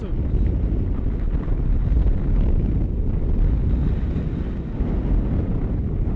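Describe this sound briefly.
Wind buffeting an action camera's microphone in paraglider flight.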